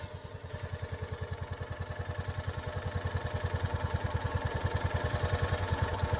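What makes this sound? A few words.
small engine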